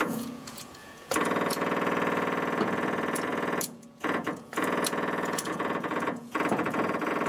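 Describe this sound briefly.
An engine idling steadily, with sharp clicks and knocks over it. The sound cuts out abruptly several times and comes straight back.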